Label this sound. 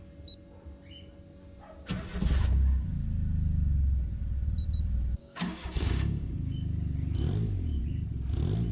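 car engine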